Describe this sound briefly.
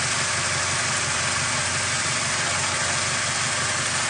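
1998 Toyota Hilux 2.7-litre four-cylinder EFI petrol engine idling steadily.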